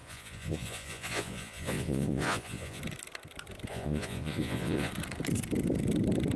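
Footsteps crunching and scuffing on a dry, gravelly dirt trail, with an irregular rustle and one sharper crack about two seconds in.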